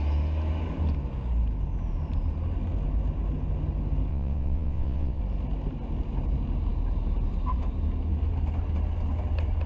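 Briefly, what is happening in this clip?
1985 Toyota Land Cruiser BJ60's 3B four-cylinder diesel with a custom TD05H turbo, running under load while driving, heard from inside the cab.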